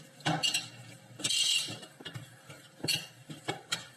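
Samosa dough being kneaded by hand in a stainless steel bowl: irregular clinks and knocks of the steel bowl as the dough is pressed and pushed, the loudest a short cluster about a second in.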